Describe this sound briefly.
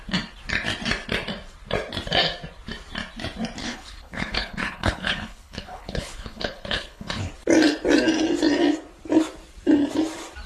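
Domestic pigs grunting and snuffling in a steady run of short grunts.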